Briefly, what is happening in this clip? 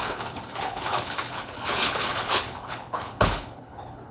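Irregular crinkling of a paper snack bag and crackling of dry multi-grain crisps being handled and dropped into a blender jar.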